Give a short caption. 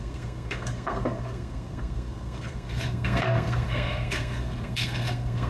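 Soft clicks and rustles from handling collard green leaves.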